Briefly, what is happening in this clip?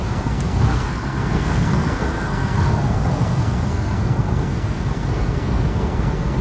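Car driving at speed, heard from inside the cabin: a steady low rumble of engine and tyre noise on wet road.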